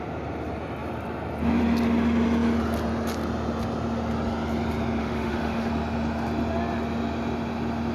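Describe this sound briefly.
Combine harvester running steadily under load as it threshes wheat and blows chopped straw and chaff out of its rear chute.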